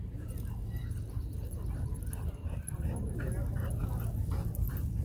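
A husky and a red short-coated dog play-wrestling, with dog vocalizations during the tussle; wavering calls stand out about halfway through.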